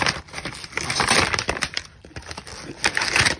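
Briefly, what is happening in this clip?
Gift-wrapping paper crinkling and rustling as a present is carefully unwrapped, with irregular crackles and short tearing sounds.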